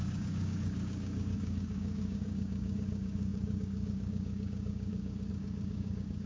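Toyota Celica GT4's turbocharged 2.3-litre stroker 3S-GTE four-cylinder idling steadily.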